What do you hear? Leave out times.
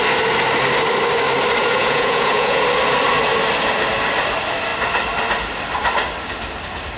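Keisei 3000-series electric train accelerating away from a station.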